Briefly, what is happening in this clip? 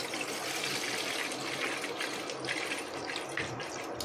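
Water pouring and splashing into a stainless steel pot from a small pump's plastic outlet tube, a steady splash that swells louder several times.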